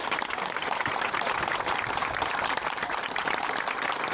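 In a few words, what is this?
crowd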